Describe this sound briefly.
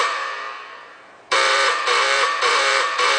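Autocall 10-inch single-stroke fire alarm bells sounding a coded alarm, struck in groups of four evenly spaced strokes with a short pause between groups. Each group rings away before the next begins. This is the 4-4-4-4 march-time code timed by the Autocall control panel.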